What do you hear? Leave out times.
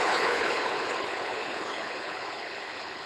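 JR Shikoku 1000 series diesel railcar pulling away at low speed and running close past.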